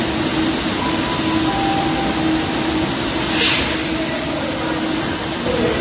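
A CAF Civity Class 397 electric multiple unit standing at the platform, its on-board equipment giving a steady hum with a constant low tone. A short hiss comes about three seconds in.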